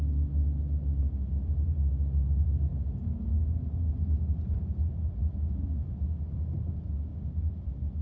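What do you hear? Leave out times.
Low, steady rumble of engine and tyre noise inside a moving car's cabin, with the engine's pitch rising and falling a little as the car creeps along in traffic.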